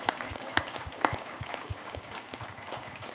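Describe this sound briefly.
Audience applauding.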